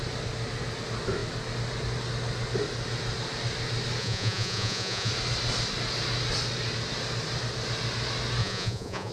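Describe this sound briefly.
Compressed air hissing steadily from a hose-fed air tool.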